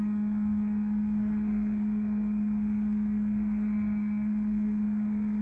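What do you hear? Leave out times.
Bixler RC plane's electric motor and pusher propeller running at a steady cruise, heard through the onboard camera as an unchanging hum.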